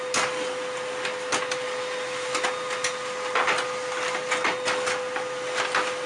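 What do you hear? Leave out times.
Desktop printer running a print job: a steady hum with one constant tone, broken by many irregular clicks as the mechanism works.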